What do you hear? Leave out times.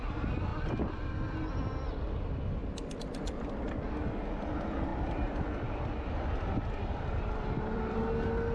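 Wind buffeting on an uncovered handlebar camera microphone while riding a Bafang M620 mid-drive e-bike on full pedal assist. Under it, the freshly greased motor gives a faint whine that rises and falls with speed.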